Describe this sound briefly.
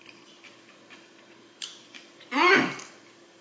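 A man chewing a mouthful of sushi, with faint mouth clicks.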